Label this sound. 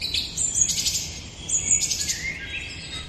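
bird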